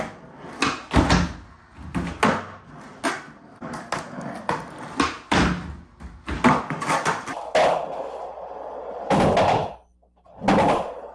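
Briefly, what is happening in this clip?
Skateboard tricks on a concrete garage floor and wooden pallet ledge: a run of sharp clacks and slaps from the board popping, hitting the ledge and landing, with urethane wheels rolling on concrete between them.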